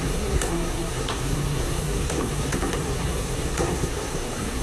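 About five short, separate clicks at uneven spacing as a finger taps the touchscreen control panel of an HP color LaserJet printer, over a low steady hum.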